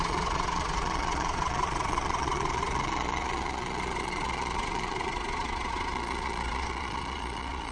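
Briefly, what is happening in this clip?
Ford farm tractor's diesel engine running steadily just after starting.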